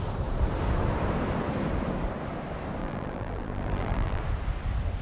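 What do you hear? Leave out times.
Ocean surf breaking and washing up the beach, swelling louder a couple of times, with strong wind rumbling on the microphone.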